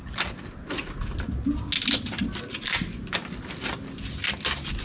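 A handful of sharp, irregularly spaced clicks and knocks of dry firewood sticks being handled and set in place for a fire.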